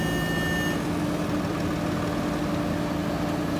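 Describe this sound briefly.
Diesel engine of a JCB 3DX backhoe loader running steadily while it digs and loads soil, its pitch shifting a little as the machine works.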